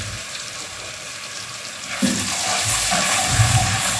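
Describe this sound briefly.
Ground spices and garlic-ginger paste sizzling in hot oil in an aluminium pot, stirred with a silicone spatula.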